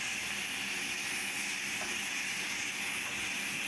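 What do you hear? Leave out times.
Water running steadily into a bathtub and churning around the boots standing in it, an even rush with no breaks.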